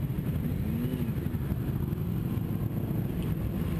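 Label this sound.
motorcycle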